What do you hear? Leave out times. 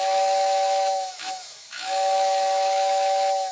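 Lionel 234W whistle tender's motor-driven whistle: the motor spins up with a rushing hiss.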